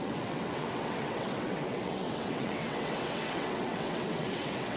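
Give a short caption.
Steady engine noise from an F-35B fighter jet's single F135 turbofan, heard as a loud, even rush with a few faint high tones.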